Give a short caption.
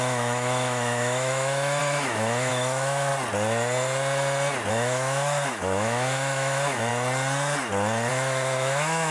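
Two-stroke chainsaw cutting into the wood of a large rain tree, its engine pitch wavering as it bogs and recovers under load.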